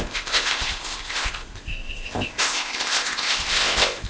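Rustling of plastic wrap and packaging with small knocks as a wireless handheld microphone is taken out of its box, with a brief high squeak about two seconds in.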